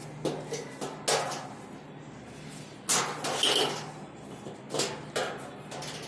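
Metal hand tool clicking and knocking against the nuts and bolts of a C-band satellite dish's metal support ring as the nuts are tightened: irregular sharp clinks, with a louder cluster about three seconds in.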